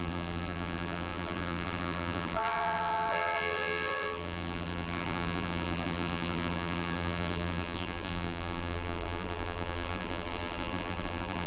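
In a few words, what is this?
car horn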